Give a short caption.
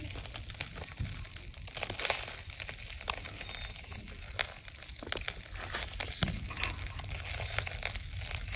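Chicken skewers sizzling on a wire grill over glowing charcoal, with irregular sharp crackles and pops.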